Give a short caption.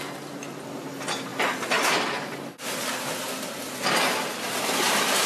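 Komatsu hydraulic excavator's diesel engine running steadily as its demolition grapple works at a brick wall.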